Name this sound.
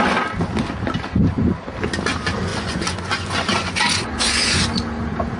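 spray can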